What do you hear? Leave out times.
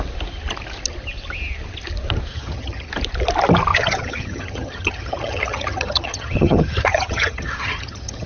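Kayak being paddled on a lake: paddle blades dipping and splashing in the water at an uneven pace, with occasional sharper knocks and drips.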